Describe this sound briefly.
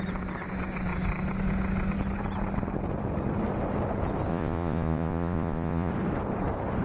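TBS Discovery quadcopter's electric motors and propellers running steadily in flight, heard from its onboard camera with wind rushing past.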